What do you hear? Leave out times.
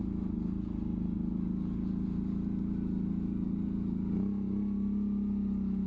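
Can-Am Outlander 1000's V-twin engine running at a steady working pitch as the tracked ATV pulls through deep snow, with four brief rises in revs along the way.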